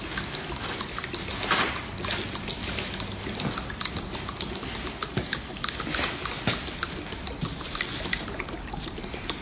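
Battery acid glugging faintly as it drains from an upended six-bottle acid pack into the cells of a new motorcycle battery, with irregular small pops as air bubbles up into the pack while the cells fill.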